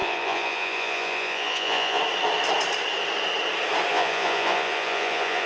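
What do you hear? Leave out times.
R160 subway train pulling out of the station: a high motor tone steps up in pitch a few times as it accelerates.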